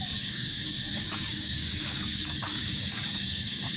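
Steady, high-pitched chorus of insects in the trees, with a few faint short clicks in the middle.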